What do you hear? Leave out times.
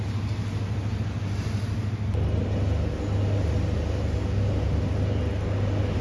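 Steady low hum and rumble of laundromat machines running.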